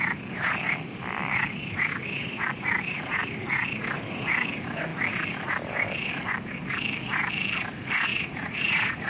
Night Ambience Country
Frogs, insects and crickets from a close wet crop.
Ambience, Environment, Outdoors, Frogs, Atmosphere